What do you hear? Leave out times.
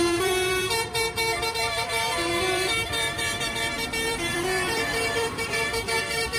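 Tractor engines running while horns toot in repeated short blasts.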